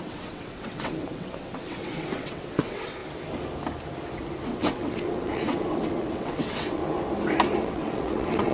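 Hands fitting a plastic fuel container into its bracket and threading its strap: scattered light clicks and knocks of plastic and strap buckle, over a faint steady hum.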